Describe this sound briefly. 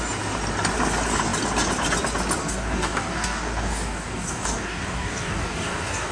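Diesel engines of heavy earthmoving machinery running steadily, with a few sharp knocks through it.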